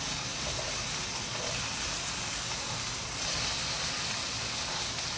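Pork neck and pork belly sizzling in a frying pan: a steady hiss that grows a little brighter about three and a half seconds in.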